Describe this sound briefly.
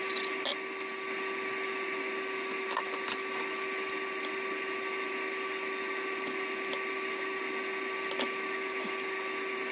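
A steady mechanical hum, with a few sharp clicks and taps scattered through as small tools and parts are handled on a workbench.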